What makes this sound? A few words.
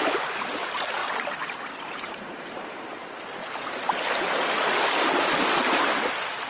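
sea waves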